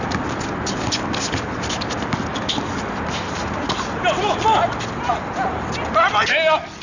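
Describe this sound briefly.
Basketball knocks and footfalls on an outdoor court during a drive to the hoop, a rapid run of sharp thuds.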